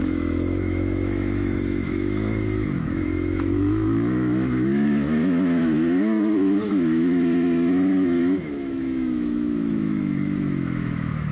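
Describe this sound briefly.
2021 Suzuki RM-Z250 dirt bike's four-stroke single-cylinder engine, heard from on the bike while riding.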